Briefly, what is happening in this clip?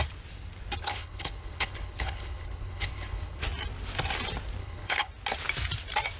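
Garden spade digging into soil.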